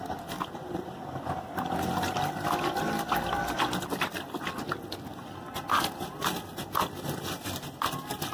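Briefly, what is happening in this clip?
A dry, porous sand-cement cylinder crunching and crumbling in the hands, its grains pattering and splashing into a basin of water. Hands also swish and squeeze the wet cement paste.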